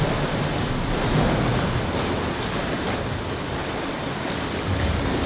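Sea water sloshing against the rock walls of a sea cave around a moving boat, a steady noisy wash. Near the end a drawn-out falling tone begins.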